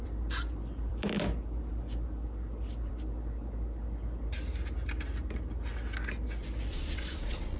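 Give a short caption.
Hands handling a taped-up plastic 1/24 scale model car body and small tools at a workbench.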